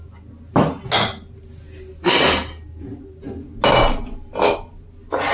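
Kitchen dishes knocking and clinking on the counter as a glass mixing bowl and ceramic dishes are moved about: about six separate clinks and knocks, the last one drawn out briefly.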